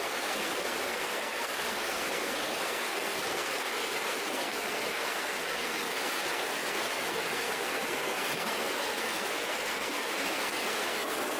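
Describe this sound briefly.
A shallow, rocky stream running over stones in a steady rush of water.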